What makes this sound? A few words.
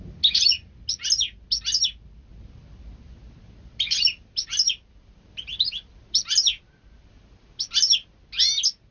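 finch hybrid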